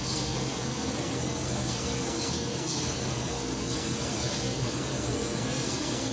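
Steady hum of running factory machinery, even in level throughout, with a few faint, short high chirps now and then.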